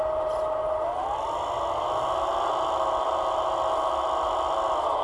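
Hydraulic pump of an RC tractor's timber crane whining steadily. Its pitch glides up about a second in, holds higher while the grapple is worked, and drops back near the end.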